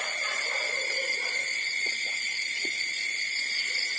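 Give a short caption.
Newborn puppies whimpering faintly.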